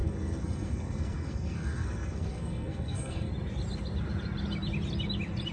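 Songbirds chirping and twittering in many short, high notes over a steady low background rumble.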